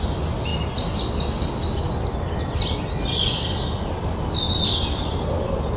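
Birds singing and chirping in the trees: quick runs of short, high notes repeated several times over, against a faint steady background of outdoor noise.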